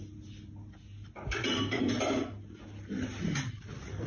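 Light handling noises: a fingertip pressing and smoothing acrylic caulk into a ceiling moulding joint, with a few small clicks and rubs from about one and a half seconds in and one more sharp click near the end.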